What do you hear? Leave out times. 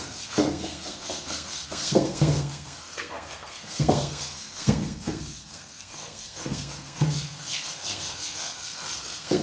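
A stiff hand scrub brush scrubbing ceramic bathroom floor tiles in quick back-and-forth strokes.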